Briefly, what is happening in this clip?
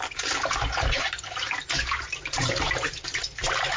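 Kitchen pull-out faucet running steadily onto lettuce leaves in a bowl in a stainless steel sink.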